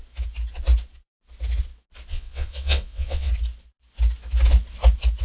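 Typing on a computer keyboard: quick runs of keystroke clicks with a dull thud to each stroke, broken by short pauses twice.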